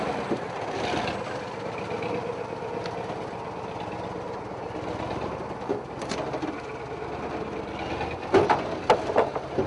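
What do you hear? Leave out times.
Engine of a heavily loaded log truck running as it rolls slowly over wooden planks. The planks creak and crack under the wheels.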